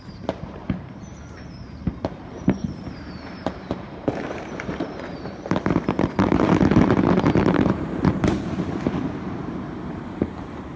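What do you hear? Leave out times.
Fireworks: sharp bangs at irregular intervals over steady crackling.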